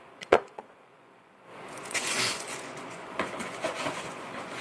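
Handling noise of items being moved close to the microphone: two sharp knocks in the first second, the second one the loudest, then after a short pause a run of rustling and scraping with small clicks.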